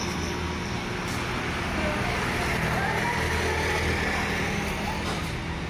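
Motor vehicle engines running, a steady low hum like road traffic, with a few faint sliding tones in the middle.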